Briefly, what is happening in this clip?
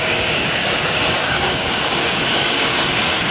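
Several two-stroke Raket kart engines racing together, their pitch rising and falling as the karts brake and accelerate through the corners.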